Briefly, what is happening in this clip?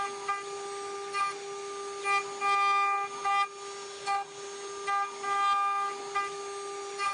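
CNC engraving machine's spindle running with a steady whine while a small end mill cuts into a copper mold.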